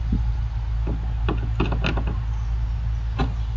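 A folded sheet of paper being picked up and handled, a few short crinkles and taps scattered through, over a steady low hum.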